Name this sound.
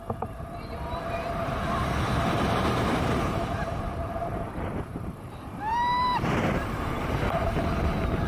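wind noise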